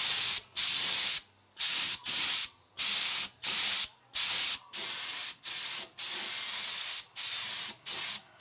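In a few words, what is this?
spray gun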